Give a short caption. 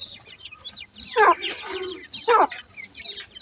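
Grey francolin chicks cheeping in a constant high-pitched chatter, broken by louder short clucking calls from time to time.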